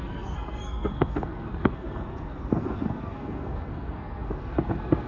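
Fireworks bursting: a handful of sharp pops at irregular intervals over a steady low rumble.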